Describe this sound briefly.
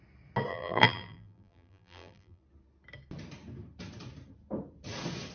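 Kitchen containers and dishes being handled on a counter.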